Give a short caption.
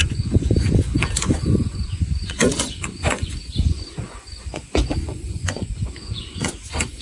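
Small metal pick scraping and clicking in a tractor's fuel-line port and against the steel fuel lines while an old rubber sealing washer is dug out. There are a few sharp metallic clicks.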